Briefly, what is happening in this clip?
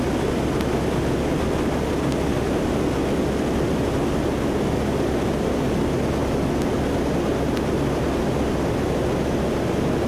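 Lockheed C-130 Hercules's four turboprop engines and propellers heard from inside the aircraft in level flight: a steady low drone with a broad rush of airflow noise over it.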